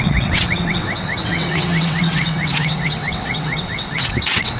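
A bird calling in a rapid, even series of short high chirps, about five a second, over a thin steady high note, for about three seconds. Near the end come a few sharp rustling clicks.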